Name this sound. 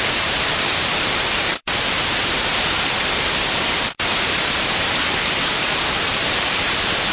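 static noise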